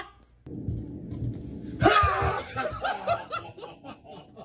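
A person laughing in bursts, loudest from about two seconds in and fading toward the end. Before the laughter, a low muffled rumble.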